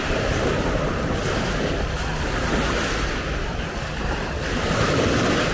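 Small waves washing onto a pebble shore, the wash swelling loudest about five seconds in, over a steady low rumble of wind on the microphone.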